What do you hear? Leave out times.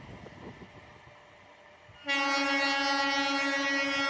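Low rumble of a train.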